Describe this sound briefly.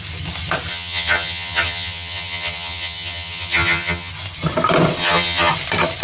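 Minced garlic sizzling in hot oil in a frying pan while a spatula stirs it, clicking and scraping against the pan.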